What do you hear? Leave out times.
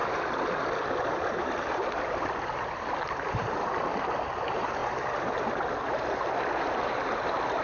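River water rushing and churning along the bank in a steady, even rush.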